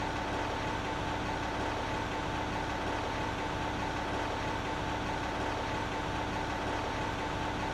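Rosenbauer Viper Smart Aerial ladder truck running steadily at high idle to power the aerial while the ladder automatically retracts, rotates and lowers into its bed, with a constant whine over the engine drone.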